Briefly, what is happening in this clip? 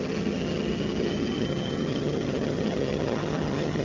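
Triumph Sprint ST 1050's three-cylinder engine running under way over steady wind rush, its note climbing and dropping several times.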